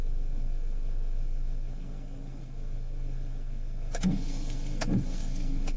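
Car moving slowly in town traffic: a steady low engine and road hum. Near the end come a few sharp clicks and knocks, the two loudest about a second apart.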